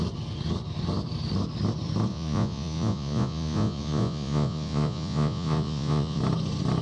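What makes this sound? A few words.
truck engine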